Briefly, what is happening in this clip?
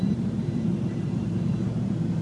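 Jet airliner cabin noise during the climb after takeoff: a steady low rumble of engine and airflow with a constant hum.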